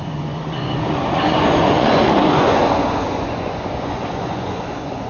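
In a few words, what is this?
train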